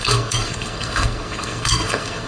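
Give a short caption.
Wooden chopsticks stirring seasoned fish pieces in a glass bowl, clicking and knocking against the glass at irregular intervals.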